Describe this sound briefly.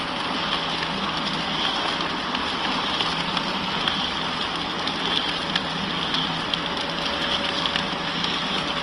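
YX-450A horizontal flow pack wrapping machine running empty, feeding packaging film through with no product.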